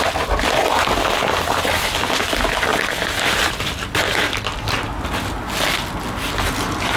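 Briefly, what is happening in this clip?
A white plastic mailer bag crinkling and crackling as it is handled and opened by hand.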